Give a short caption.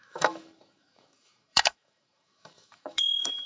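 Knocks and thumps on a large steel tray as a plucked chicken carcass is handled and set down on it.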